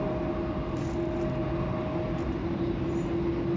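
Steady jet aircraft engine noise: a broad rumble with a constant hum running through it.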